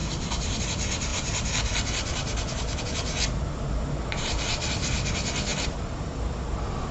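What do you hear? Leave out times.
Pastel pencil rubbing across paper in rapid repeated strokes, a faint scratchy hiss.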